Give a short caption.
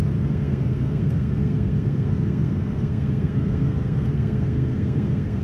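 Steady low rumble of a Boeing 787-9 airliner, heard from inside its passenger cabin.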